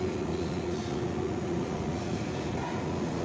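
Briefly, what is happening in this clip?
QPW40 shot blasting machine for gas cylinders running: a loud, steady rush of blasting noise with a constant hum as cylinders pass through the blast chamber on its roller conveyor.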